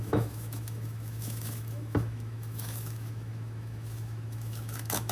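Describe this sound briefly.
Plastic cling film crinkling and tearing as it is peeled off a bowl of fermented dough, with a few light knocks, over a low steady hum.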